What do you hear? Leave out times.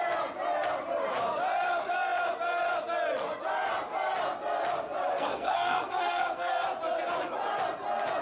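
Shia mourners performing matam: a crowd of men chanting loudly in unison while open hands strike chests in a steady, repeated rhythm of sharp slaps.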